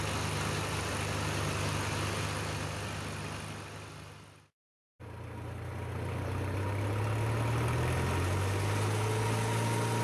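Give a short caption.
Gleaner combine engine running steadily.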